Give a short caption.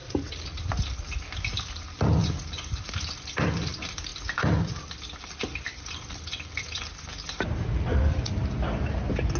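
Meat cleaver chopping skinned frogs on a wooden chopping board: about a dozen sharp chops at irregular intervals, over a steady hiss.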